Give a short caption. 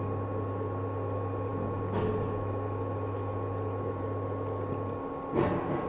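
Rings of milk-powder dough sizzling as they deep-fry in hot oil in a frying pan, over the steady electrical hum of an induction cooktop.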